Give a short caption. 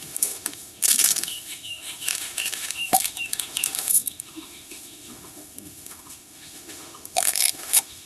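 Hands handling small plastic candy containers and a candy wrapper: scattered clicks, crinkles and rustles.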